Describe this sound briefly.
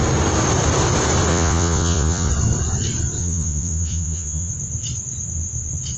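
Crickets trilling steadily at a high pitch.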